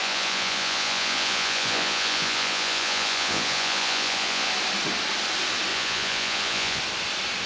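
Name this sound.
steam locomotive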